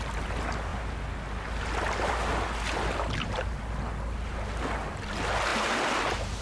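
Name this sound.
ocean waves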